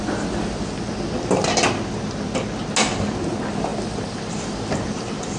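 Breaded eggplant pieces deep-frying in a pot of hot oil, a steady sizzle throughout. A few sharp clinks of utensils against the pot come about one and a half seconds in and again at about three seconds, the loudest at three seconds.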